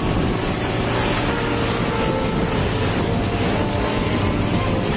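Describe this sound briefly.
Motorboat running at speed on a river: a steady engine hum under water rushing and splashing against the hull and wind buffeting the microphone.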